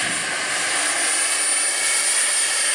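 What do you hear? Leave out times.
Radio-controlled model helicopter with a gas turbine engine in flight: a steady high turbine whine with rotor noise that slowly rises and falls in pitch and loudness as the helicopter moves about.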